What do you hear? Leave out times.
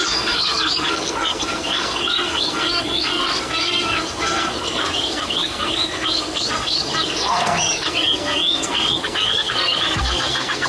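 Wild birds calling.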